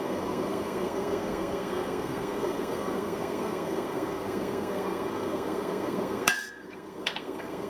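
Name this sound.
hammer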